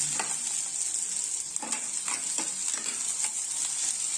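Sliced onions and green chillies sizzling in hot oil in a non-stick kadai with a steady hiss, stirred with a metal spatula that scrapes and knocks against the pan several times.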